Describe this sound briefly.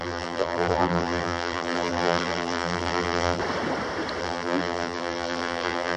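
Rushing water of river rapids, a steady wash, with a few short low thumps.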